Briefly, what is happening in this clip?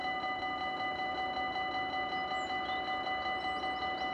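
Level crossing warning bells ringing steadily with the barriers down.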